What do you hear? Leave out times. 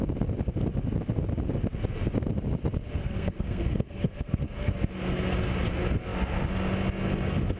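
Mazda MX-5 race car's four-cylinder engine heard onboard at racing speed, its pitch climbing through the gears several times, with short drops at the shifts and lifts, over a constant rush of wind and road noise.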